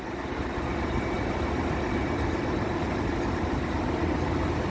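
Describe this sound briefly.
Heavy diesel engines of construction vehicles, concrete mixer trucks and a mobile crane, running steadily with a constant low hum.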